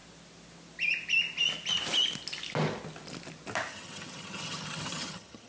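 Duckling peeping: a quick run of short, high peeps lasting about a second and a half. A sharp tap follows about 2.5 s in, the loudest sound, then a fainter tap and a rustle for about a second and a half.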